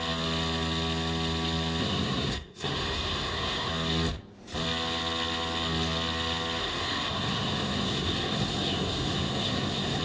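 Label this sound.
electric motor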